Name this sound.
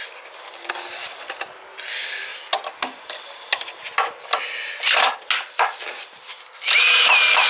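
drill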